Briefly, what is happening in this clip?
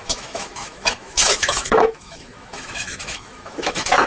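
Masking tape being pulled off its roll, torn and pressed onto a speaker cabinet's top, with the roll and hands knocking on the cabinet: an uneven string of short rasps and clicks.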